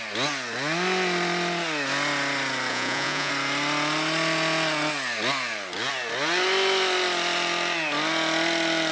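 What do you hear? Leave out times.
Stihl two-stroke chainsaw carving into a wooden log.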